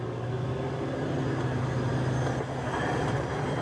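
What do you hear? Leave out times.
Ford hi-rail pickup truck rolling along the rails past the camera. The engine and the rail wheels on the track grow from faint to a loud, steady hum as it nears.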